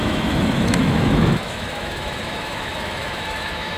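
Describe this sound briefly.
Boeing 757 jet engines at takeoff power: a loud, steady jet noise through the takeoff roll and climb-out.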